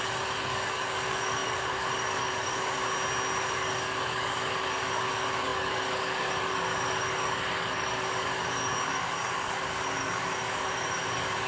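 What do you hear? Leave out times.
Power drill running steadily under load, pre-drilling a hole into steel for a Screw Blunt Tip stud. Its motor gives an even whine with no change in speed.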